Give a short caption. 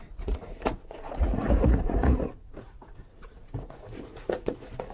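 Sealed cardboard hobby boxes being lifted and slid out of a cardboard shipping case and set down on a table.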